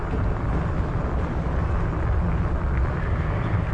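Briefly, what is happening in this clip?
Bicycle rolling over a rough street, rattling with a steady low rumble.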